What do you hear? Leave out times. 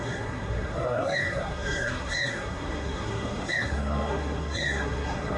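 Young kittens mewing over and over.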